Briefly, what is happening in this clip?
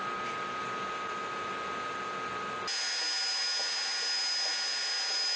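Milling machine spindle running while a drill bit drills into a metal part. It starts as a steady whine.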